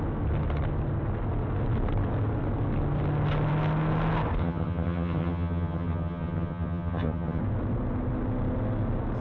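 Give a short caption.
Mitsubishi Lancer Evolution wagon's turbocharged four-cylinder engine under hard acceleration on a circuit, heard from inside the car over heavy road and wind noise.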